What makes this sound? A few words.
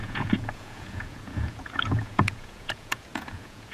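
fishing tackle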